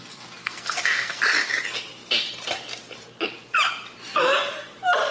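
A man and a woman laughing hard, in a string of short vocal bursts roughly every half second to a second.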